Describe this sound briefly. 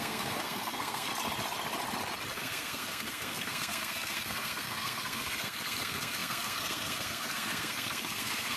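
Hand tractor's single-cylinder diesel engine running steadily under load, pulling its cage wheels through a flooded rice paddy.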